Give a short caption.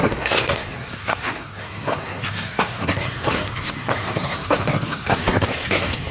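Footsteps of a person walking over dry dirt and stubble at an unhurried pace.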